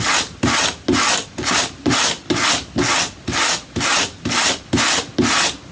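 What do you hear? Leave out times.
A small hand brush stroked repeatedly over combed-out paracord strands, fluffing the fibres out into whiskers.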